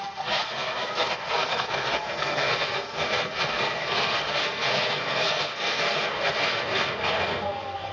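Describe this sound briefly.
Ground fountain firework spraying sparks: a loud, steady hiss with fine crackling.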